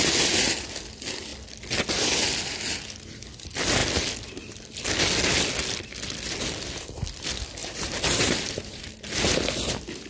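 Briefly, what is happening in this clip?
Thin plastic rubbish bag crinkling and rustling in irregular bursts as old clothes are pushed and stuffed into it by hand.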